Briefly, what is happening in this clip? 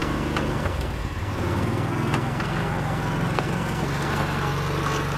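Kawasaki utility vehicle's engine running as it drives off over snow, growing steadily fainter as it moves away.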